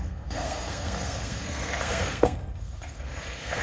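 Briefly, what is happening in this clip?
An Idoogen A10 Max pop-up tent being collapsed and bundled up: its fabric rustles and crumples, with sharp clicks from the frame.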